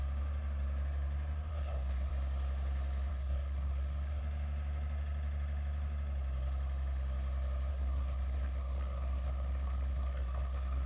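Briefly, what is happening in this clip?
Diesel engine of a pontoon-mounted Hitachi excavator running steadily with a deep, even hum, its tone shifting a little a few times as the machine works.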